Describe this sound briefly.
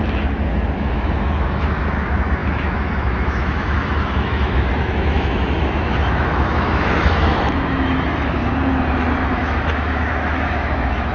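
Steady vehicle rumble.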